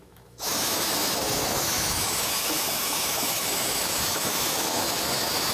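Small handheld vacuum cleaner switched on about half a second in, running with a steady high-pitched rush as it sucks dust off a refrigerator's condenser coils, then cut off suddenly at the end.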